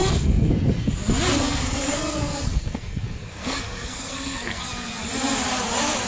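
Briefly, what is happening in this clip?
A 7-inch FPV quadcopter's motors and propellers whining, the pitch repeatedly rising and falling as the throttle is punched and cut through acro-mode flips and dives, over a heavy low rumble.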